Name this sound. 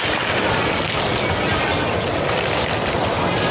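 water splash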